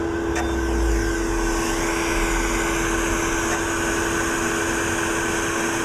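Skin-resurfacing laser equipment running in operate mode: a steady machine hum with two low, constant tones under an even hiss of moving air.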